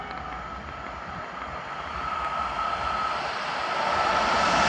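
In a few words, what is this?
train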